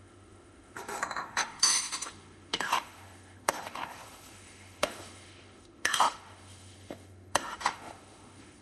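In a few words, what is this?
spatula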